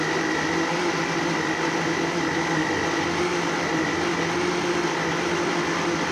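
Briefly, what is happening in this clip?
Russell Hobbs countertop jug blender running steadily, chopping cucumber, lime and ginger chunks in water into a smooth purée. Its motor hum creeps slowly higher in pitch as the chunks break down.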